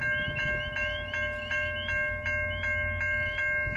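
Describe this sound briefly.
Railway level-crossing warning bell ringing in quick, even strokes, over the low rumble of a passenger train's cars rolling past the crossing and away.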